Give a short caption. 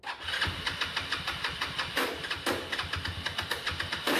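Electric starter cranking a freshly rebuilt Yamaha Cygnus-X scooter engine in four runs with short breaks, the engine turning over in a fast, even rhythm without running. The scooter will not start after its full engine kit was fitted, and the owner doesn't know why. In the last run the sound grows louder and deeper.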